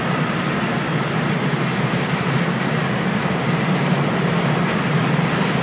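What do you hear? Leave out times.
Open freight wagons of a long train rolling past: a steady rumble of steel wheels on rail with clickety-clack.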